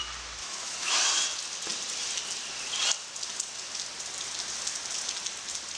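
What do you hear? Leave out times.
Heavy rain falling on wet asphalt.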